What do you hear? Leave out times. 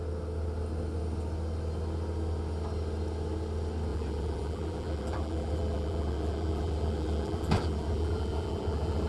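Heavy construction equipment engine running steadily.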